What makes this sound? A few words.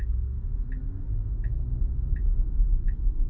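turn signal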